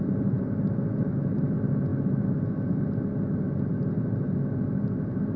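Guimbal Cabri G2 helicopter's four-cylinder Lycoming piston engine and rotor running steadily at low rotor RPM, below 2,000 and not yet rolled up to flight RPM, heard from inside the cabin as a steady low drone.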